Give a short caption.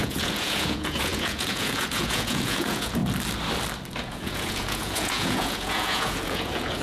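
A cardboard product box being opened and its packing handled: dense, irregular crackling, scraping and rustling of cardboard and wrapping.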